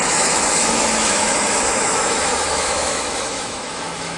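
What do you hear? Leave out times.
Airbus A319 jet airliner arriving to land.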